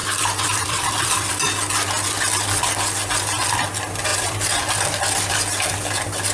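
Metal ladle stirring gram flour into hot ghee in a metal pan: continuous scraping against the pan with many small clicks and one sharper knock about one and a half seconds in. The stirring stops abruptly just before the end.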